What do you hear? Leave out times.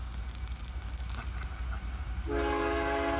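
Distant train horn.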